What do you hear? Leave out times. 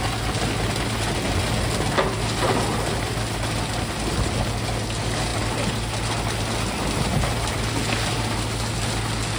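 Concrete pump running steadily, with the rushing pour of wet concrete from its delivery pipe into wall formwork.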